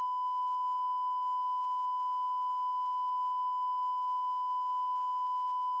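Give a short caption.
Steady 1 kHz reference tone, the line-up tone that accompanies colour bars, held unbroken at a constant level with faint overtones above it.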